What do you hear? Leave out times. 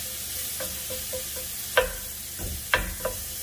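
Sliced onion frying in oil in a cast iron skillet, a steady sizzle, stirred with a wooden spoon. Several sharp knocks.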